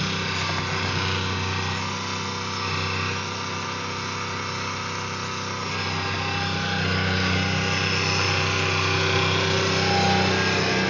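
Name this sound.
skid steer engine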